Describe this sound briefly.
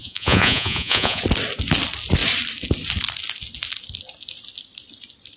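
Crinkling and rustling of packaging handled close to the microphone.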